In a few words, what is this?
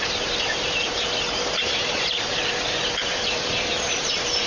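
bee-eater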